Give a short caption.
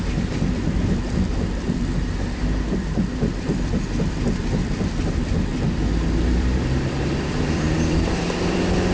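A car's engine and road noise heard from inside the cabin while driving, in a car that is said to be making knocking sounds.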